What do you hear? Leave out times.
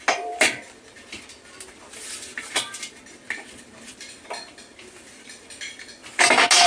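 Scattered sharp knocks and clicks, each with a brief ring, as a rim ring is pressed and fitted onto the top edge of a porcelain-enamel washing-machine basket.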